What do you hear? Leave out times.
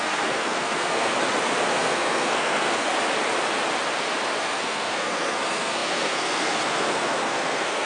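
Surf washing up on a flat sandy beach: a steady rush of breaking waves that grows slightly louder a few times.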